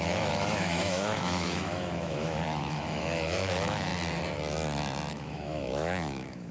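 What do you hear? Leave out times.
A pack of racing dirt motorcycles on a grasstrack circuit, several engines revving hard at once, their pitches rising and falling as bikes accelerate and pass.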